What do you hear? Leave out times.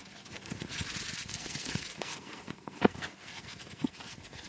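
Applicator rubbing and scratching varnish onto a wooden shelf unit, faint and uneven, with a few light knocks on the bench.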